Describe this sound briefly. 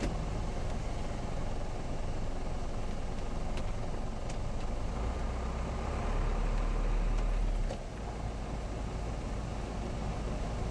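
Steady low rumble heard from inside a vehicle.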